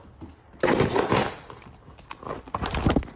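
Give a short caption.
A dog's paws and claws clicking and thudding on a hardwood floor as it walks up close. It starts quiet.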